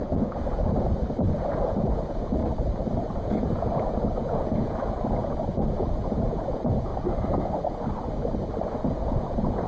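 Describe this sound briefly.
Water lapping and splashing against the hull of a kayak: an uneven, churning wash of small slaps.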